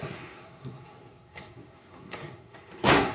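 Rustling and light knocks as someone climbs into the low open cockpit of a Triumph TR3, then one loud, short thud about three seconds in, typical of the car's door being shut.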